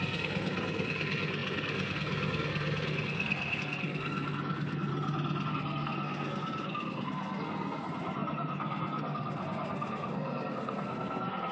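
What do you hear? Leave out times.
2002 Ford F-250's 7.3 L Power Stroke turbo-diesel V8 idling steadily at high idle, still cold shortly after a cold start, heard through a 4-inch MBRP exhaust with muffler.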